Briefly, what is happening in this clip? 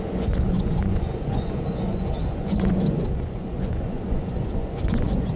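Mumbai suburban local train running on the rails: a steady low rumble with repeated clusters of short, high squeaking clicks from the wheels on the track.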